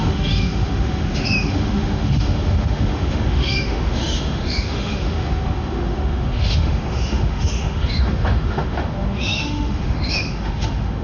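Small birds chirping repeatedly in short, falling calls over the low rumble of a Sydney Trains Tangara electric train pulling away from the platform.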